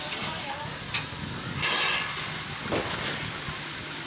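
Y542 0-6-0T steam tank locomotive standing in steam: a steady low hum with irregular short sharp puffs of steam hiss and knocks about once a second, the loudest near the end.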